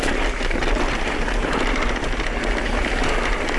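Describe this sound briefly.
Electric mountain bike riding down a rocky dirt trail: continuous tyre roll and crunch over dirt and stones, with many small rattles and knocks from the bike, under a steady low wind rumble on the microphone.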